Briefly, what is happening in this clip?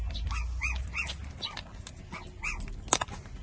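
Four-week-old puppies squeaking and whimpering in many short, high calls while they nurse, with small clicks among them.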